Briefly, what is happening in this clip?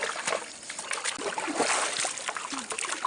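Hands splashing and sloshing through shallow stream water in irregular bursts, one after another.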